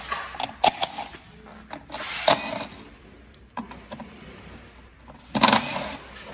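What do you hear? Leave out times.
Cordless power driver running in several short bursts, backing out the fixing bolts that hold the battery modules together.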